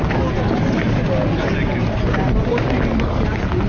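Indistinct voices of people talking in the background, with light footsteps on grass and scattered soft knocks.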